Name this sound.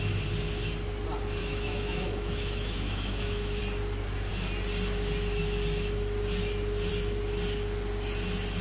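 metal scraping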